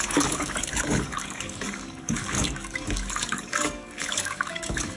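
Spinach leaves swished and rubbed by hand in a steel bowl of water: irregular sloshing and splashing as the leaves are washed.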